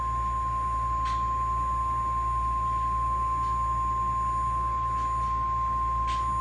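Emergency Alert System attention tone for a tornado warning, played through a TV's speaker: a single steady high tone that cuts off just before the end.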